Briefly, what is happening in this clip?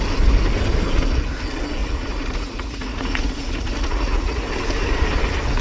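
Mountain bike rolling fast down a dirt trail: tyre roar and frame and chain rattle, with heavy wind rumble on the action camera's microphone.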